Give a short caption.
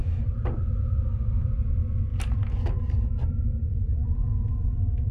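A steady low rumbling drone, with a few short clicks and knocks as a nightstand drawer is pulled open and a silenced pistol is lifted out and handled.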